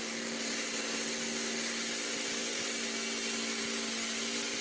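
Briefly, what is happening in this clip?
Corded electric jigsaw running steadily as its blade cuts a curve through stacked sheets of white-laminated particle board: a constant motor hum under the blade's rasp.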